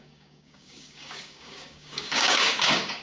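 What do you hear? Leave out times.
Small knocks and rustles of a pet monkey clambering over wooden desk shelves.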